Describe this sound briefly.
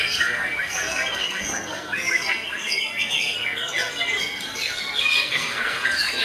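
White-rumped shamas (murai batu) singing in a caged-bird contest: loud, dense, overlapping whistles, chatters and trills.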